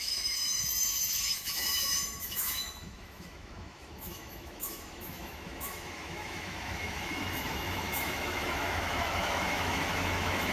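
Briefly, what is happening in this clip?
A real Northern Class 156 diesel multiple unit running past along the platform.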